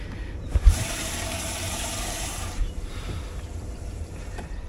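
A knock about a second in, then about two seconds of water splashing and pouring in a bass boat's live well as the fish is taken out, then fainter water sounds.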